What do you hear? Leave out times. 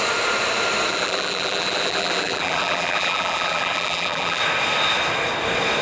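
F-35B Lightning II's F135 jet engine running, a steady high whine over a broad rush of engine noise.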